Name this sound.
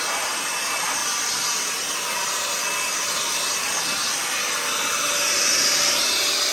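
leaf blower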